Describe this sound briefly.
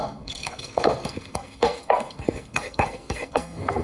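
Kitchen clatter of cookware and utensils.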